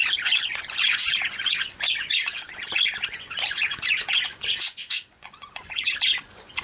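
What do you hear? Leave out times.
A flock of budgerigars chirping and warbling together: a dense, continuous chatter of trills broken by sharp high chirps, with a few brief lulls.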